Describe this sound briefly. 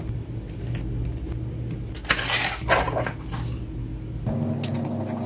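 Utility knife blade scraping and scoring lines into a small white piece, in repeated short strokes.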